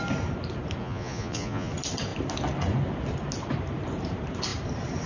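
Steamed crab shell being picked apart by hand: scattered small cracks and clicks, a few sharp snaps spread irregularly, with a short clink right at the start.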